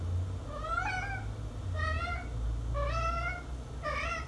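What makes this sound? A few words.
cat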